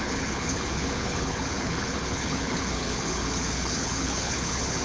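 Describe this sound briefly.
Toyota forklift's engine running steadily at idle.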